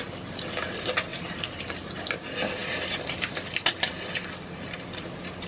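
Close-miked chewing and crunching of hard-shell tacos: irregular crisp crackles and wet mouth sounds, mukbang-style.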